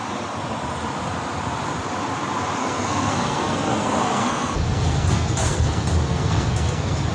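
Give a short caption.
Roadside traffic noise.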